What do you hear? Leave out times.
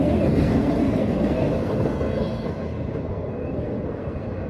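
Freight train of loaded autorack cars rolling past, a steady rumble with repeated clicks of the wheels over the rail joints.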